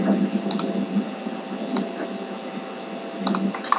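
A few separate computer mouse clicks, spaced about a second or more apart, over a faint steady hum.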